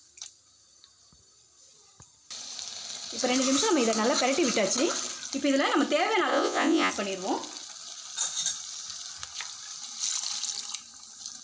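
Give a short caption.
Chicken and masala sizzling in an aluminium pressure cooker with a steady hiss while a spoon stirs them, with short clicks of the spoon against the pot.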